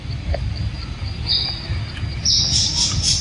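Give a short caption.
Forest birds calling.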